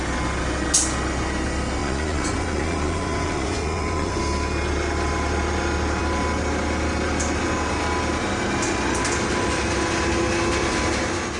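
City bus cabin while riding: steady low engine and road rumble, with a few sharp faint clicks and rattles.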